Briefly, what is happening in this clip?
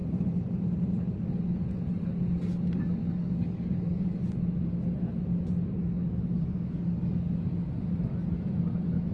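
Steady drone of an airliner cabin on the ground, with a strong low hum.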